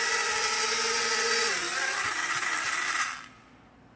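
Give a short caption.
Eachine E52 pocket quadcopter's four small motors and propellers spinning at speed with a high, steady whine while the drone is held down by hand on a desk.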